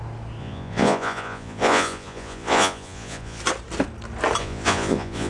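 Small loose metal hardware and a cardboard box being handled. After about a second come a series of irregular sharp clinks, knocks and scrapes.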